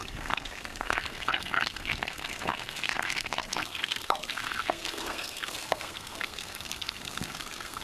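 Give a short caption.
Butter melting and sizzling in a steel frying pan over campfire coals.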